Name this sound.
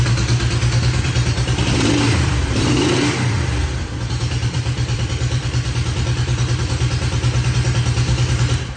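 motorcycle engine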